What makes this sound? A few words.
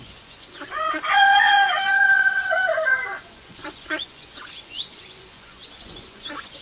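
pheasant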